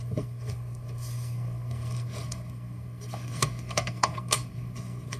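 Handling noise from rubber bands being stretched over a muslin cotton filter on a plastic bottle: faint rustling and a few ticks, then a quick cluster of small clicks and snaps about three to four seconds in. A low steady hum runs underneath.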